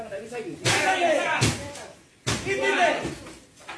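Voices talking or calling out, with a couple of sharp knocks or thuds, one about a second in and one near the middle.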